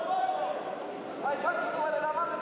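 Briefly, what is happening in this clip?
Raised voices shouting and calling out, overlapping and echoing in a large gym hall.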